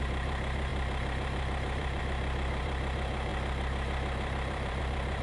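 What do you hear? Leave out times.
Volkswagen T5's 2.5-litre five-cylinder TDI diesel engine idling steadily, warming up just after its water pump was replaced.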